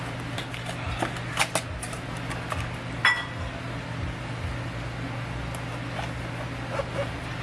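Light handling of a paper cake box and a plastic candle pack: a few soft taps and rustles and one sharper click about three seconds in, over a steady low hum.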